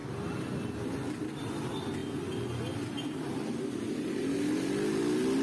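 Small motorcycle engines running, with one revving up in a rising pitch from about four seconds in. The rev is the loudest part and falls away just before the end.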